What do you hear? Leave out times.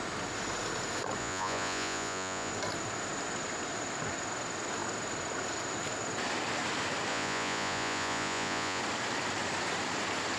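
Steady rush of running water.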